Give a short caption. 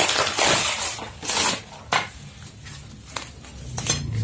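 Bubble wrap and cardboard packaging rustling and crinkling as a wrapped metal barrel is pulled out and unwrapped, with scattered light clicks.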